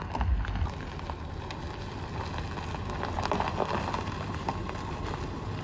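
Footsteps crunching on gravel, coming as scattered irregular crunches, with a brief low rumble on the microphone about half a second in.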